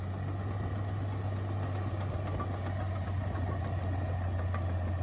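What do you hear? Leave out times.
Komatsu D68E crawler bulldozer's diesel engine running steadily with a strong low hum as the dozer pushes soil with its blade.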